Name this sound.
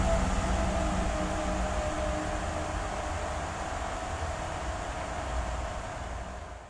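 drone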